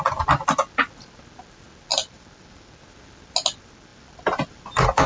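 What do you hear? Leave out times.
Typing on a computer keyboard: faint, quick keystrokes in short bursts.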